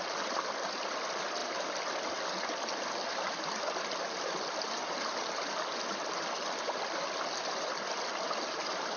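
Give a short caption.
Stream of flowing water babbling steadily, an even, unbroken rush with little deep rumble.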